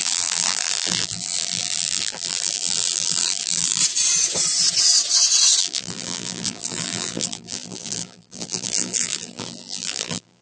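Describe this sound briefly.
Paper template rustling and sliding over a sheet of XPS foam board, with a marker scratching along the template's edge as its outline is traced onto the foam. The handling comes in several hissy bursts with quieter gaps between.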